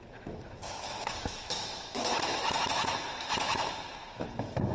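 Airsoft gunfire: a loose string of sharp cracks, most of them between about two and four seconds in, with one more near the end.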